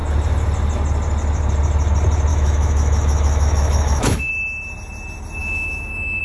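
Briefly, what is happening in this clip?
Detroit Diesel Series 60 inline-six turbo diesel of a 1996 Pierce Quantum fire pumper running, heard from inside the cab.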